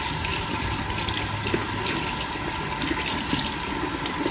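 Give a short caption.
Bathroom sink tap running steadily, its stream splashing into the basin, while a soapy makeup sponge is squeezed and rubbed under it, adding small irregular wet splashes.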